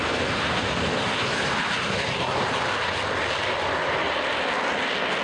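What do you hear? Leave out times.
Avro Vulcan XH558's four Rolls-Royce Olympus turbojets at takeoff power as the bomber lifts off and climbs away.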